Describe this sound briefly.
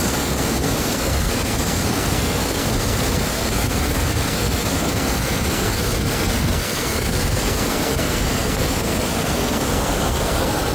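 Steady rushing wind with gusty low rumbling on the microphone.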